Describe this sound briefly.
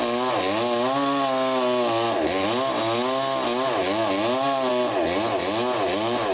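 Two-stroke chainsaw cutting into a coconut palm trunk, its engine pitch rising and falling over and over as the chain bites and frees in the wood.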